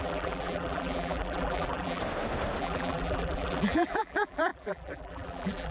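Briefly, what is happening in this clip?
Shallow river rapids rushing over rocks and gravel.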